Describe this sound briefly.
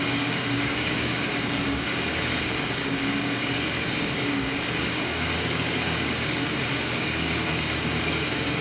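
Countertop blender grinding long-grain rice and almonds in liquid to a fine pulp.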